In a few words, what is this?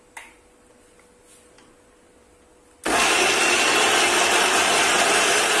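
mixer grinder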